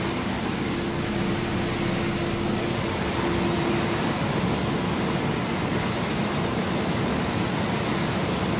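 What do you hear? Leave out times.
Bluedog BDG-8L copper wire granulator running steadily while chopping coax cable and separating out the copper: a loud, constant machine noise with a steady hum.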